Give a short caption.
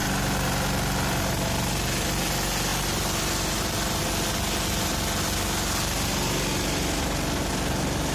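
Escort Steeltrac 15 hp mini tractor's diesel engine running steadily under way at road speed. The sound is loud, with vibration and rattle, as heard from the driver's seat.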